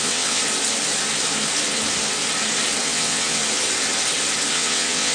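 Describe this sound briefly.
Bath mixer tap turned on and water spraying from a handheld shower head into the bathtub.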